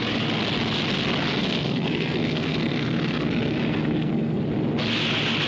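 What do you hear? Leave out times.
Propeller aircraft engines droning under a dense crackling noise, the mix changing abruptly several times.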